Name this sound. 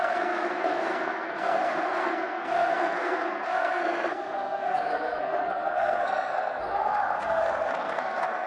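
crowd clapping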